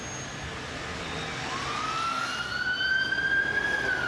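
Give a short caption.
Emergency-vehicle siren wailing over steady street traffic.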